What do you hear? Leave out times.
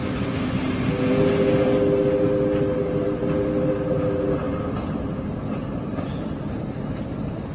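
Diesel locomotive horn sounding a chord at a grade crossing.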